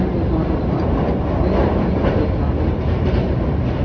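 Train heard from inside the carriage as it crosses a steel truss bridge: a steady rumble of wheels on the rails with faint clicking.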